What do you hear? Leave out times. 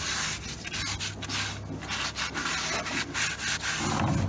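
Hand rubbing strokes on wooden trim as oil is worked into the cockpit timber, going on steadily.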